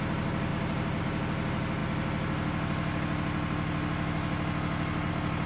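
Steady engine hum at a constant speed, with a fast, even pulse and no change in pitch.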